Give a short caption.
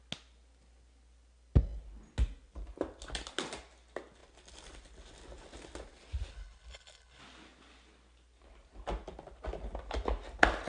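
A cardboard trading-card hobby box being opened by hand and its foil-wrapped packs pulled out: cardboard flaps rubbing and tearing, and wrappers crinkling in stretches.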